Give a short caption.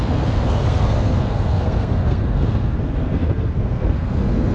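ATV engine running hard, its pitch climbing and dropping again and again as the throttle is opened and eased, with a steady rushing wind-and-tyre noise underneath.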